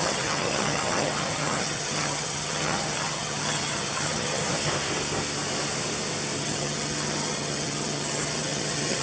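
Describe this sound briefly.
Kränzle pressure washer spraying water onto a car's paintwork in a steady hiss, with the machine's motor and pump humming steadily underneath.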